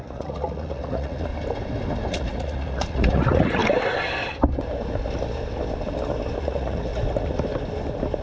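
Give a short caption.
Scuba diver breathing through a regulator underwater.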